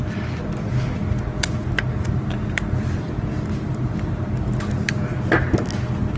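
Light clicks of needle-nose pliers and stiff copper wire being handled at a plastic light fixture. Near the end comes one sharper knock as the pliers are set down on the table. A low steady room hum runs underneath.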